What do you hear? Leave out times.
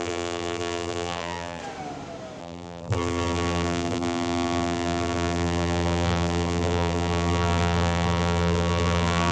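Small engine running at a constant high speed over a rushing of air.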